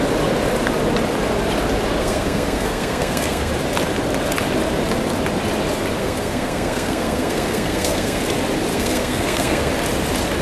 Santiago, Santiago Metropolitan Region, Chile - Sweaty Feet During Rush Hour
In the Santa Ana Metro Station in Santiago, people walk fast to get their trains. It is summertime so many people wear flip flops and some of them sounds sweaty...